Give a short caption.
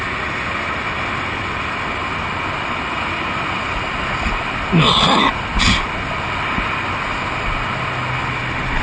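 Steady hiss with a few sudden bumps and knocks from handling the fishing rod that the camera is mounted on.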